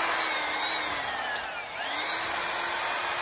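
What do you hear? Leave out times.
Electric drill spinning a glaze-busting hone in the cylinder bores of a Leyland 698 engine block.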